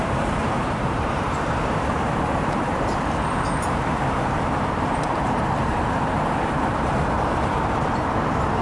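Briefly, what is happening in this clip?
Steady hum of road traffic, an even rumble with no single vehicle standing out.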